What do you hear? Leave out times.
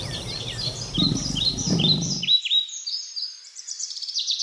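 Wild birds chirping and calling in quick repeated high notes.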